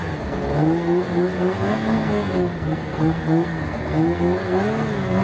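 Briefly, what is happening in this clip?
Arctic Cat snowmobile engine running under way through deep snow, its pitch rising and falling again and again as the throttle is opened and eased off.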